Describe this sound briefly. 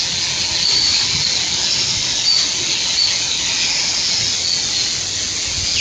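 Outdoor ambience of insects shrilling steadily in the trees, with a few short bird chirps.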